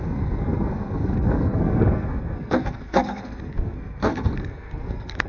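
Several sharp knocks and clatters, a quick run of them near the end, over a rumbling, gusty noise.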